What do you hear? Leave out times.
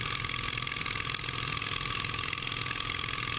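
1918 Indian racing motorcycle's engine running steadily at speed, heard from the handlebars with wind rushing past, and no let-up or gear change.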